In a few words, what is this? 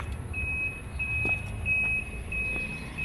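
reversing alarm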